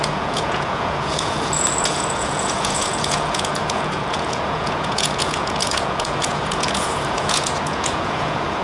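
A small plastic bag of round resin diamond-painting drills crinkling as it is opened, then the drills clicking and rattling into a small plastic storage pot, many quick ticks for a few seconds from about five seconds in, over a steady room hum.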